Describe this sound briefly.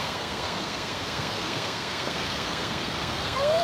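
Lake Huron surf breaking and washing up on a sandy beach: a loud, steady rush of crashing waves.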